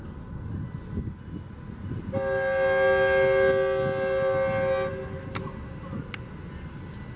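Metrolink commuter train approaching with a low rumble, its leading bi-level cab car sounding one horn blast of about three seconds: a chord of several steady tones. Two faint clicks follow the horn.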